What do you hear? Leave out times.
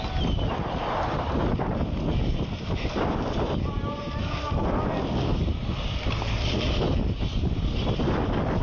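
Wind buffeting the microphone of a GoPro HERO3 carried by a BMX racer at speed, mixed with the rumble of the bike's tyres rolling over paved berms and dirt track.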